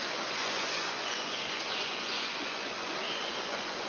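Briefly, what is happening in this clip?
Steady rush of running water, with birds chirping in short bouts of quick high calls.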